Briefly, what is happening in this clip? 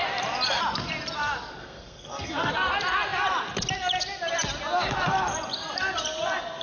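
Basketball game sounds on an indoor hardwood court: a ball bouncing on the floor amid voices calling out across the court, with several brief breaks where the sound jumps between moments of play.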